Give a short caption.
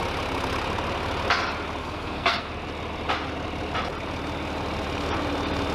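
John Deere farm tractor engine running steadily as the tractor drives slowly up, with a low even throb.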